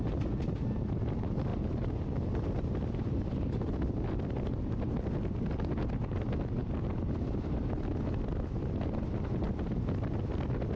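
Heavy wind buffeting the microphone held out of a moving passenger train, over the steady running rumble of the coaches on the track.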